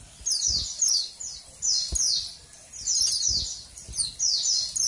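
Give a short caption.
Female white-eye (pleci) calling without pause.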